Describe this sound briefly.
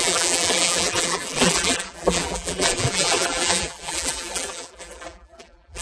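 Tissue paper and a cardboard shoe box rustling and crinkling as a sneaker is handled in the box, in irregular bursts with soft knocks and short pauses between them.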